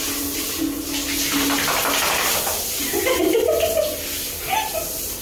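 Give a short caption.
Water running from a handheld shower head onto a dog in a small tiled shower, a steady hiss with a low hum under it.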